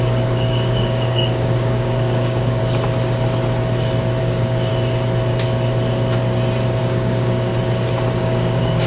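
Steady low electrical hum of room noise, with a few faint clicks of tiny plastic helicopter tail parts being handled.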